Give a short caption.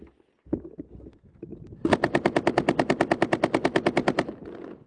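Belt-fed machine gun fired right beside the microphone in two automatic bursts.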